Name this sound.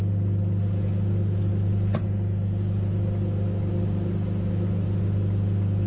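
microwave oven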